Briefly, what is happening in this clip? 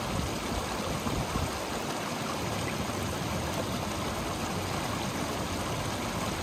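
Shallow rocky mountain brook running steadily over and between stones, a continuous rushing and splashing of water.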